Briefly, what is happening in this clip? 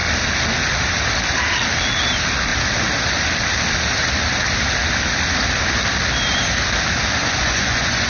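Steady outdoor background noise: an even rushing hiss with a low rumble underneath, with a few faint short high sounds here and there.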